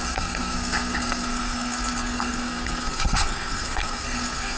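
Steady hiss with a low, even hum from a boat cabin's running machinery, broken by scattered light clicks and a couple of louder knocks, one about three seconds in and one near the end.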